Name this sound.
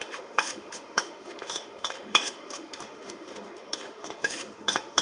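spoon and plate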